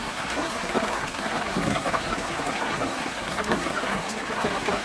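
Hot peanut oil in an electric turkey fryer bubbling and sizzling steadily under a freshly fried whole chicken draining in the lifted basket, with a fine crackle throughout.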